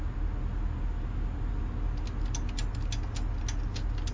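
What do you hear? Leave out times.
Tow truck engine idling steadily.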